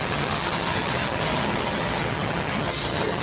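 Street traffic with buses running steadily. About two and a half seconds in comes one short, sharp hiss, like a bus's air brakes releasing.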